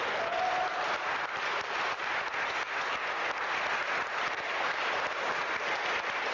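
A crowd of guests applauding, with dense, steady clapping throughout.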